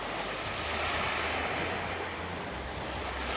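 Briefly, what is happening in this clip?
Small waves of Lake Baikal washing in on a sandy, pebbly beach.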